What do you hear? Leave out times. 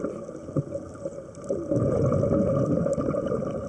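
Scuba diver breathing through a regulator underwater.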